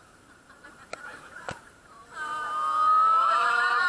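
Several people's high-pitched voices rise into a drawn-out squeal and laughter about two seconds in, after a quiet start with two light clicks.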